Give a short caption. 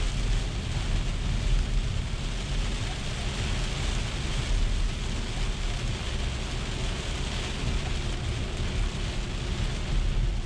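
Heavy rain falling on a moving car's windshield and roof, heard from inside the cabin, over a steady low rumble of the car on the wet road.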